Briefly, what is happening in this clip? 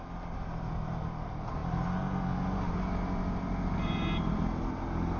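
Yamaha sport motorcycle riding on the road, its engine note rising gradually under throttle, with heavy wind rush on the microphone.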